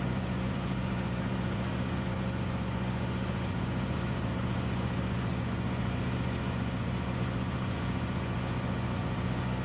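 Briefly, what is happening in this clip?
Diesel semi tractor's engine running steadily while parked with its container side-lifter.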